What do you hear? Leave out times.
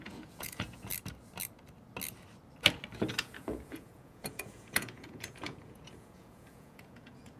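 Screwdriver with a Phillips bit tightening M5 screws down into lock nuts held by an adjustable wrench.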